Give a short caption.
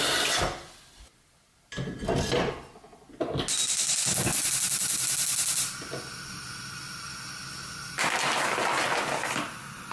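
Kitchen sounds around a gas stove and a cast-iron kettle: a few clicks and knocks, two long stretches of steady rushing hiss and a quieter steady hiss after them.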